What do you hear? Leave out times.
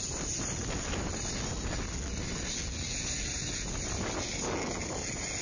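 Wind noise on the microphone over two-stroke motocross bike engines running as the riders pass along the track.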